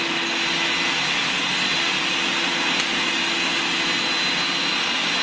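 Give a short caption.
Cheap countertop blender motor running steadily, with a steady hum and a faint high whine, as it churns fruit and liquid nitrogen.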